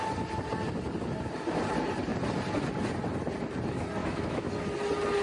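Mumbai suburban local train running along the line, heard from on board: a steady rumble of wheels on rail. A thin steady whine fades out about a second in, and a lower one starts near the end.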